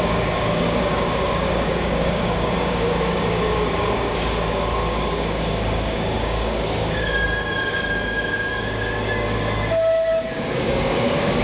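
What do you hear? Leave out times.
Madrid Metro train arriving in an underground station: wheel-on-rail rumble with the motor whine falling steadily in pitch as it brakes.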